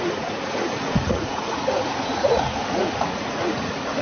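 A distant huntaway barking repeatedly, about two barks a second, as it drives sheep up the hill, over a steady rush of wind noise, with a low gust buffeting the microphone about a second in.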